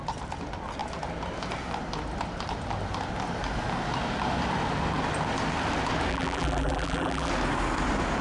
Stare Miasto, Kraków, Poland - Horses in traffic
Sony PCM-D50 handheld, Wide